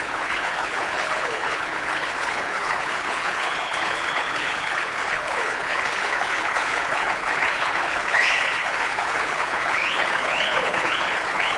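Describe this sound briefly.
Theatre audience applauding steadily.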